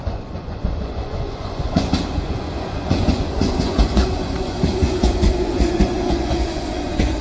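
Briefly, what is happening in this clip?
Yellow JR 115-series electric train running into a station, with its wheels clattering over the rail joints.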